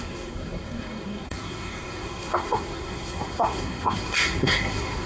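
Chickens clucking: a string of short, loud clucks in the second half.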